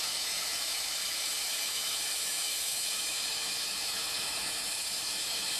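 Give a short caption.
Safety valve of a Chinese QJ-class 2-10-2 steam locomotive blowing off: a loud, steady hiss of steam venting straight up from the top of the boiler. This is the sign that the boiler has reached full working pressure.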